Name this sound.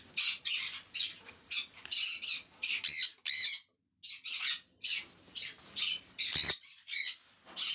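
conure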